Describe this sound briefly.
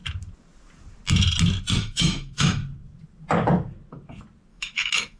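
Small metal hardware and hand tools clicking and clinking in irregular bursts of rapid clicks, with a few knocks in between, as bolts and nuts are fitted during assembly.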